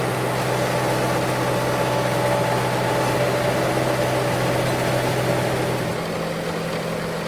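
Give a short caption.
Skid-steer loader's diesel engine running, its speed stepping up and down a few times.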